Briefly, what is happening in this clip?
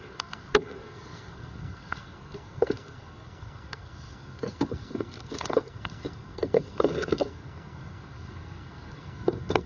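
An axe striking wooden wedges driven into the split of a red oak log.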